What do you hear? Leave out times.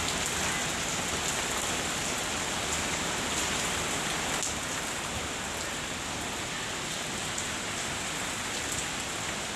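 Heavy rain pouring steadily on foliage, with a few sharp ticks of drops close by.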